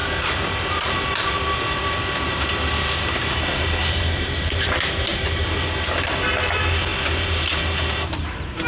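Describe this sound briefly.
Sheets of printer paper being fanned and loaded into the input tray of an HP LaserJet M15w laser printer: a scatter of sharp taps and clicks with paper rustling, over a steady low hum.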